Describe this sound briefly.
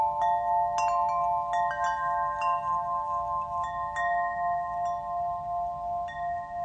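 Tuned chimes struck one or a few at a time, each note ringing on long and overlapping the others with a slow wavering beat.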